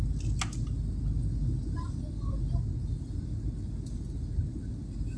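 Steady low rumble of a jet airliner's cabin in flight: engine and airflow noise.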